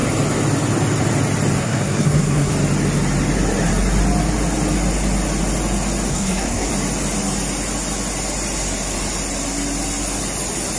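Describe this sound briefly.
Two coupled steam locomotives moving slowly past, with a steady hiss of steam over the rumble of the running gear.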